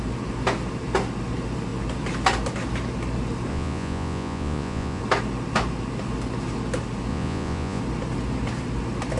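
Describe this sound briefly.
Light clicks and taps of kitchen utensils against a plastic bowl and a pot as cooked cabbage leaves and diced ham are mixed.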